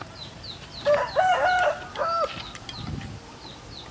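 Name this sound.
rooster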